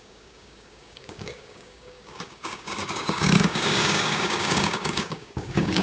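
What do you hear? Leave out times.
A plastic-wrapped postal parcel being torn open by hand, its wrapping and paper label ripping and crinkling.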